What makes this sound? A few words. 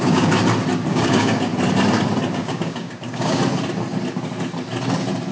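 car engine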